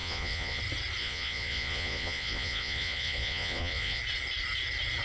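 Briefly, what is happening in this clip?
Night insects chirring steadily in several overlapping high, pulsing trills.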